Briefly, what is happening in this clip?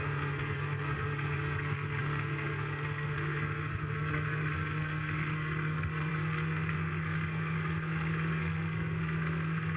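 Motorcycle engine running at a steady cruising speed, an even drone that barely changes in pitch, heard from a camera on the moving bike with wind and road rush.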